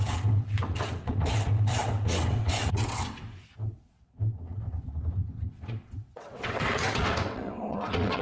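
Hand ratchet clicking in quick strokes as it tightens the bolts of a brake bias valve onto a car's sheet-metal transmission tunnel, for about three and a half seconds. After a short lull come more clicking and rubbing as parts are handled on the tunnel near the end.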